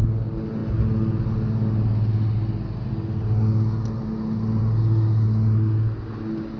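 A motor or engine running steadily: a low, pitched hum that swells and eases every second or two.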